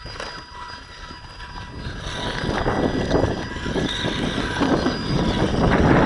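Wind buffeting the microphone in uneven gusts, quiet at first and growing louder over the last few seconds, over a faint steady high whine.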